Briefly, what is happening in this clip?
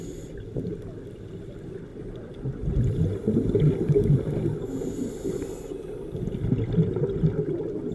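Scuba diver breathing through a regulator underwater.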